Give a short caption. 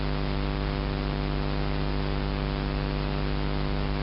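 Steady electrical hum with a layer of hiss, unchanging throughout: recording-chain noise rather than any sound of the scene.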